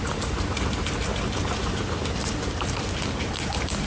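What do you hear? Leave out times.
Guinea pig chewing lettuce.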